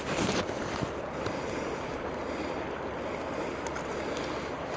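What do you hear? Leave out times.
Steady rush of shallow river water.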